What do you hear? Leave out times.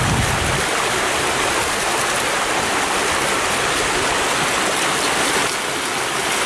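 Shallow rocky stream rushing steadily, with a springer spaniel splashing as it wades through the water.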